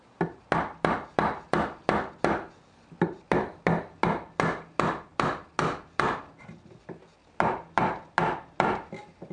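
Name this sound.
hand tool on wood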